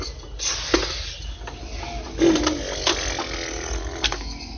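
Scattered sharp clicks and knocks with bursts of rustling: handling noise from things being moved about.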